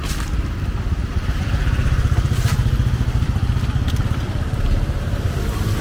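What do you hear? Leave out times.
Outdoor street ambience.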